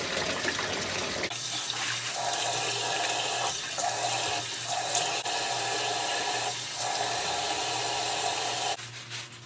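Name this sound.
running water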